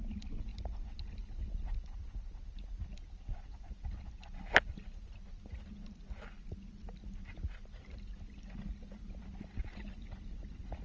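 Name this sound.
water splashing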